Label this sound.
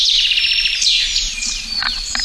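songbird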